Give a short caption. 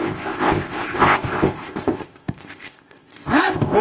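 Zipper on a fabric laptop trolley bag being pulled along a compartment in two runs.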